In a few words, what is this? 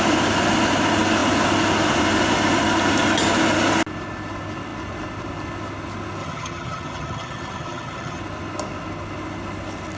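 hair dryer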